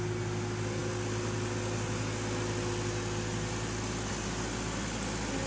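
New Holland skid steer loader's diesel engine running steadily as it drives up and lifts a full bucket of feed over a mixer wagon, with a steady whine over the engine that fades out about four and a half seconds in.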